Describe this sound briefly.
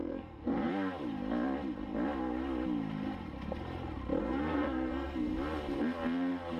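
Enduro motorcycle engine ridden hard on a rough dirt track, its pitch rising and falling over and over as the throttle is opened and closed and the gears change, heard from the rider's helmet camera.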